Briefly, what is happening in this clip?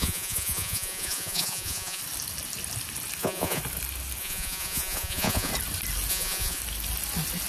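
Food sizzling in a frying pan, a steady hiss, with scattered light clicks and knocks.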